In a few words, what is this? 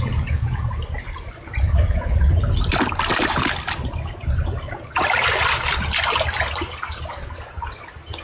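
water splashing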